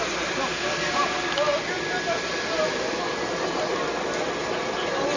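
Crowd hubbub: many faint, distant voices talking over a steady background din, with no single voice standing out.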